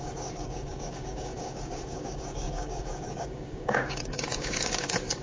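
Charcoal stick rubbing across sketchbook paper in shading strokes, a faint dry scratching. About three and a half seconds in there is a single sharp tap as the stick is set down.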